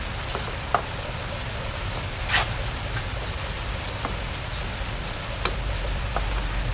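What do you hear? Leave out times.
Steady outdoor background noise with scattered light metallic clicks from a motorcycle's rear chain and sprocket being handled, and a few brief bird chirps.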